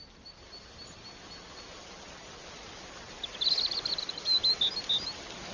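Steady hiss of rain fading in and growing louder, with a thin high whistle held for over a second early on. About three and a half seconds in, a bird sings a quick burst of high chirps, the loudest sound here.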